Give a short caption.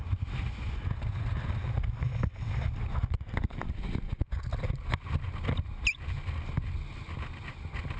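Rigid inflatable boat running fast through the waves: an uneven, muffled low rumble of engine, wind and hull buffeting, heard through a GoPro's waterproof housing.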